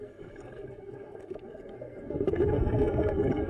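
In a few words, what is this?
scuba regulator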